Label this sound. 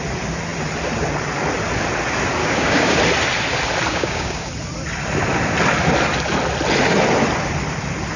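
sea waves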